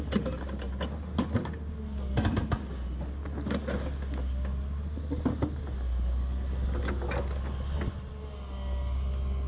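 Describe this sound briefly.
New Holland tracked excavator's diesel engine running steadily under load, with whines that rise and fall as the hydraulics move the boom and bucket. Irregular cracks and knocks come as the bucket digs and tears through soil, stumps and roots.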